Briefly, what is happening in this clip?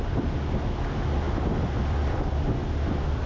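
Wind buffeting the microphone over the low rumble of a boat under way on the water.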